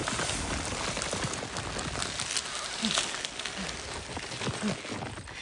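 A dense rustling, crackling hiss of vines and foliage on the move, full of small clicks, with short grunts from people now and then.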